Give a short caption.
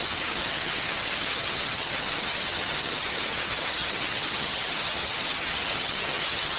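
Loud, steady static hiss like white noise, drowning out any sound from the match.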